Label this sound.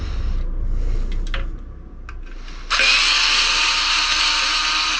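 electric screwdriver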